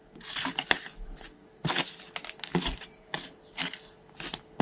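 Small metal hand trowel scraping and crunching through potting soil in a plastic seed cell tray, in short irregular strokes as soil is moved over seeds to cover them.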